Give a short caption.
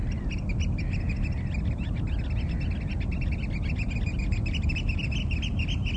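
Nature-sound ambience.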